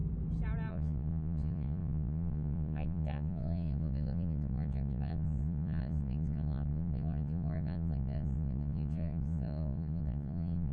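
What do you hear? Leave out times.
Loud, steady road and engine drone inside a 2017 Nissan 370Z's cabin at highway speed, with a constant low hum from its V6 and drivetrain; a woman talks over it throughout.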